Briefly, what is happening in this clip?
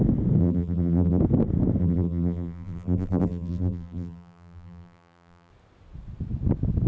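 Wind buffeting a phone's microphone.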